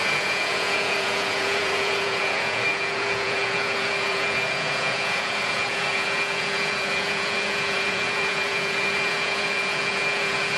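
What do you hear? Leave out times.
Henry Wash carpet and upholstery washer's suction motor spinning up and running steadily with a high whine. It is not drawing up water, because a part had not been fitted.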